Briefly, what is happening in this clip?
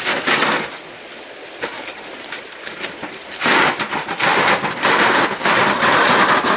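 River stones dropped one after another into a steel wheelbarrow tray: sharp clanks and knocks of rock on metal and rock on rock, in quick clusters.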